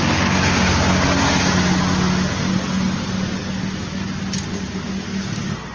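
A car driving past on the road: engine hum with tyre noise, loudest about half a second in, then fading. It cuts off abruptly near the end.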